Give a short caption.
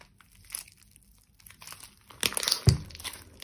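Hands kneading, squeezing and stretching thick, sticky slime in a glass dish, making irregular crackling and squishing sounds as it folds and pulls apart.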